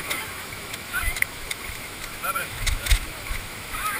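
A few dull thumps and knocks from handling an inflatable kayak and paddle at the water's edge, the loudest pair about three seconds in, with faint distant voices.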